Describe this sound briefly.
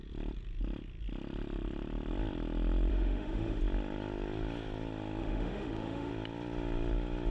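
Pit bike engine revving up and down again and again as the rider opens and closes the throttle while riding a dirt track, heard from a helmet-mounted camera.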